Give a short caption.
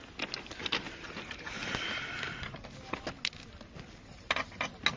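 Hands packing and smoothing damp luting sand around the mould of a thermite rail weld: soft rubbing and scraping.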